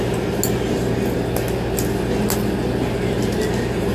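A few sharp clicks as a cockatoo's beak picks at plastic toy chain links, the loudest right at the start and another about two and a half seconds in, over a steady low hum.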